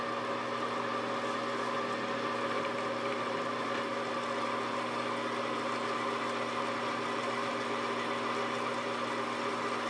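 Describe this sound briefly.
Milling machine running with a boring head cutting the starter bore in an aluminium adapter plate: a steady motor hum under the hiss of the cut.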